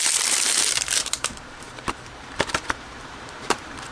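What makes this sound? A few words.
plastic wrap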